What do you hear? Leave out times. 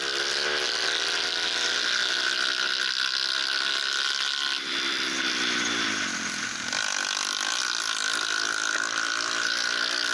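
Kawasaki KLX150 dirt bike's single-cylinder four-stroke engine, heard from on the bike, revving up and dropping back over and over as it runs through the gears. A steady high whine and wind rush over the microphone run alongside.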